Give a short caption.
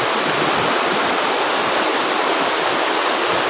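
Stream water rushing steadily, an even hiss with no breaks.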